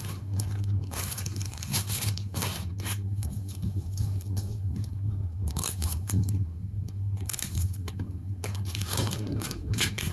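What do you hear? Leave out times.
Clear plastic bags and foil blister packs of tablets crinkling and rustling in the hands as they are handled and sorted, in many irregular crackles.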